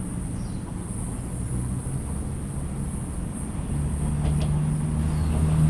富里村, Fuli Township - Near a small station
Near a small station, Traffic Sound, Train arrival and departure, Very hot weather
Zoom H2n MS+ XY
Hualien County, Taiwan